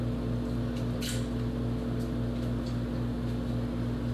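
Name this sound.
dishes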